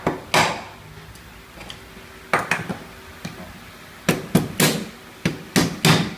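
A screwdriver struck and pressed against the spring-loaded pin in the head of a hand rivet gun to drive it out: about a dozen sharp metal knocks in irregular groups, some with a brief ring.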